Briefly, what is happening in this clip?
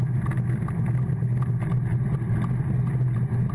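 Vehicle engine running at a steady cruise, with wind and road noise, heard from a camera mounted on the moving vehicle: a loud, even drone that holds the same pitch throughout.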